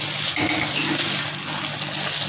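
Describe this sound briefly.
A spatula stirring thick, moist wheat-rava upma in a kadai, with faint soft scraping and wet bubbling as the cooked semolina is turned over.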